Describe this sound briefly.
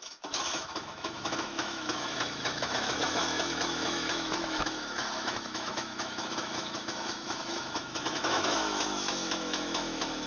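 WSK 125 Lelek's two-stroke single-cylinder motorcycle engine starting.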